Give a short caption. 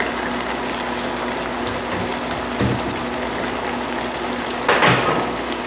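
Picadillo sauce simmering in a pan to reduce: steady bubbling with scattered sharp pops as bubbles burst.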